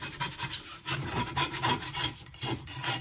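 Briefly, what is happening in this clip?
Small hand scraper scraping caked grass and build-up off a lawn mower blade in quick, repeated strokes, with a few short pauses. This is the blade being cleaned before it is balanced.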